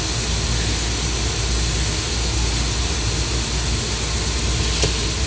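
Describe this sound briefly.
Steady low rumble with an even hiss.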